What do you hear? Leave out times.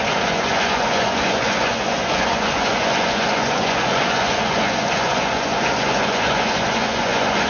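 Steady, unbroken rain falling on a campervan's roof and windows, heard from inside the van as an even patter with a low rumble beneath it.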